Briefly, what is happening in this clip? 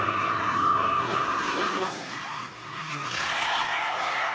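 Nissan 200SX S13 drift car with a swapped-in VR38DETT twin-turbo V6 revving up and down through long drifts, its pitch rising and falling again and again over the screech of sliding tyres.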